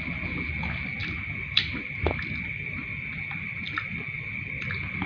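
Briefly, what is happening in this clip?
A steady high-pitched trill that carries on unbroken, typical of crickets or other insects.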